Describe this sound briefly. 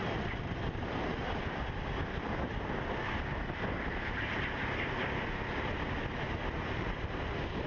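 Onboard sound of a racing kart at speed: its engine running hard close by, mixed with wind noise on the microphone.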